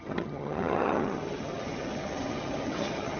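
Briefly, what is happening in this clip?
A Jubilee line 1996 Stock train's drive whining down in a falling pitch as it brakes to a stop, with thin high squeals over it. After a sudden break, a single steady high-pitched whine comes from the standing train.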